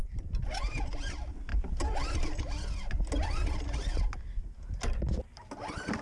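Push mower's small gasoline engine pull-started and running, then cutting out about five seconds in.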